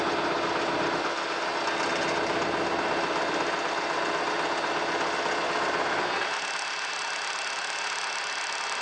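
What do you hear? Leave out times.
MTZ-82 tractor's four-cylinder diesel engine running, heard from inside the cab.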